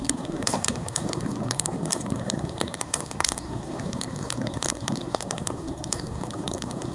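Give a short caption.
Log fire crackling in a fireplace: irregular sharp pops and snaps over a steady low rush of burning.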